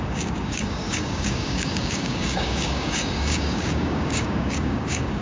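Light, irregular metallic clicks and rubbing as a gloved hand turns a sterling-silver Zippo lighter studded with skulls and a gear, over a low steady background rumble.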